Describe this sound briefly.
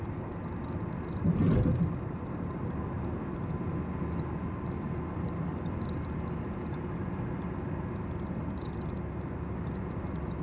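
Steady road and engine noise inside a car cruising on a highway, with a few short, loud low thumps.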